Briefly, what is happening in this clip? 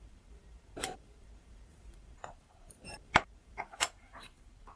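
Irregular sharp taps and clicks of a small beech block, a steel ruler and a pen being handled and set down on a stone worktop.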